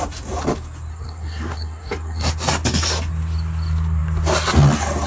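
Cardboard box lids and packaging being handled, slid and lifted, with rustling and scraping. Underneath is a steady low hum.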